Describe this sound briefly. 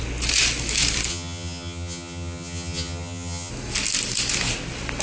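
Scattered short rustles and crinkles of handling, like paper or fabric being moved, over a steady low room hum.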